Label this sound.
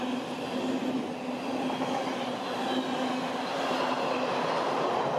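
freight train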